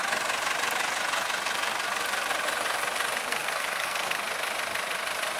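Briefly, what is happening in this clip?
Vintage Nuffield tractor engines running steadily at idle.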